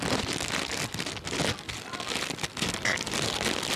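A clear plastic bag being crinkled and crumpled by hand right up against a clip-on lapel microphone: an uneven crackling with a few louder crunches.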